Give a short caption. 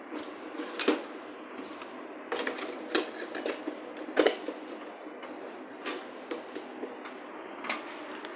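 Irregular clicks and knocks of a plastic DVD case and its disc being handled, over a steady hiss.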